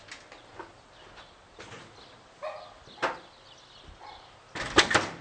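Door chain guard being fitted with a few light metal clicks and knocks, then a quick run of loud bangs near the end as a man forces the door open against the chain and tears through it.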